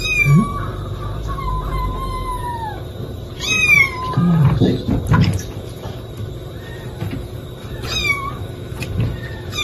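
Young kitten mewing during a bath: about four high mews, each falling in pitch, a few seconds apart, with a longer drawn-out call after the first.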